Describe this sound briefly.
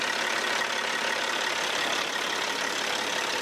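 Caterpillar 475-horsepower diesel truck engine idling steadily, heard close up.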